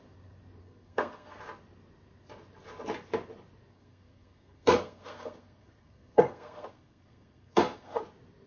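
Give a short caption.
A plastic knife knocking against a speckled enamel roasting pan as raw meatloaf is scored into slices.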